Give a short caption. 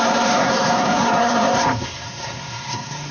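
Kitchen sink tap running as hands are rinsed under it.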